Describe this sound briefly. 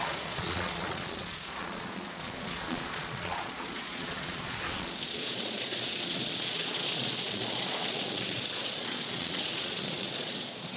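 Water spraying hard from a hand-held hose wand onto a vinyl floor liner.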